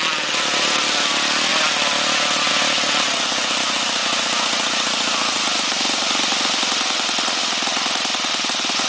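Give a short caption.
Saito FG-20 single-cylinder four-stroke gasoline model-aircraft engine swinging a 16x6 propeller.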